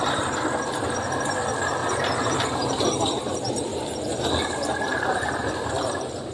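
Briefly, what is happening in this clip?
Jeep engine running steadily under load as the jeep crawls over a rough, rocky mountain track, heard inside the cab with a continuous low rumble. Rattles and squeaks from the body and suspension jolting over the rocks run through it.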